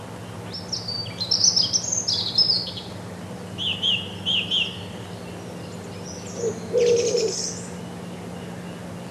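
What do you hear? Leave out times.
Birdsong.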